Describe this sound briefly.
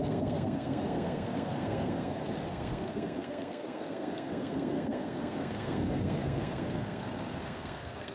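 Heavy rain pouring steadily.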